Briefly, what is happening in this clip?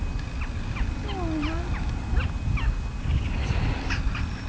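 Wind rumbling on the microphone in the open, with many brief high chirps that slide downward, scattered throughout.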